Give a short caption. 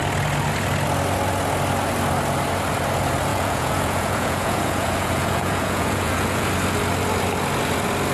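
An engine idling steadily with a low, slowly pulsing throb.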